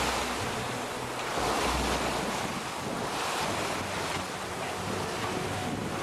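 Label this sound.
bow wave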